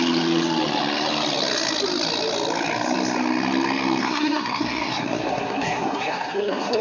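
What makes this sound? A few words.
vehicle engine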